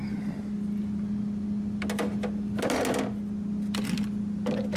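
Tools and gear being handled on a metal tool cart's shelf: scattered knocks and rattles, with a louder clatter about three seconds in. A steady low hum from some machine runs underneath.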